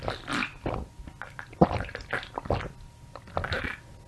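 Close-miked gulping and swallowing from a can of fruit drink: an irregular run of wet gulps and mouth clicks, the sharpest a little past halfway.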